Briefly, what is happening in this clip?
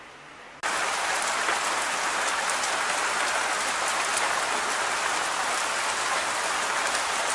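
Heavy rain pouring steadily onto spruce trees.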